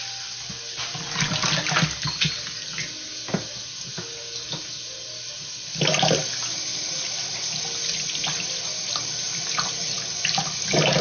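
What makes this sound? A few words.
water tap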